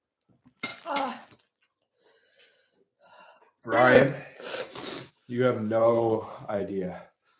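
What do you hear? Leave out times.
Metal spoons and forks clinking and scraping against ceramic bowls and plates as food is served and eaten.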